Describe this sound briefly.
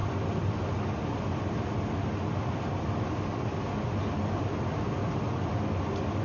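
Paint spray booth's ventilation fans running.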